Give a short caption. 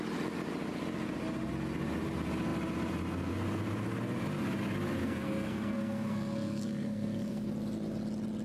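Car engines as a line of cars drives past on a hill road, a vintage open racing car among them.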